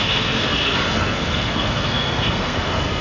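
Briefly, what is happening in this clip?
Traffic noise from a jammed city road, with car horns sounding briefly a few times.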